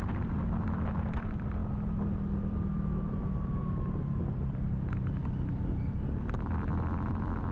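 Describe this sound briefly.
Scooter's small engine running on the move.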